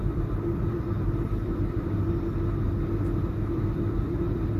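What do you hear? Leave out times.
Steady hum of a powered-up AM class electric multiple unit's onboard equipment, heard inside the passenger saloon: a constant mid-pitched drone with a fainter higher tone, unchanging throughout.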